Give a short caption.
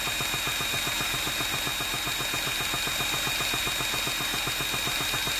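Electric starter spinning over an HPI Firestorm's nitro glow engine.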